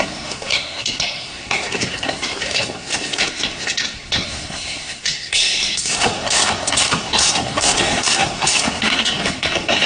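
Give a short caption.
Socket ratchet wrench clicking rapidly in long runs, with a few short pauses, as the 14 mm bolts holding the rear bumper beam are backed out.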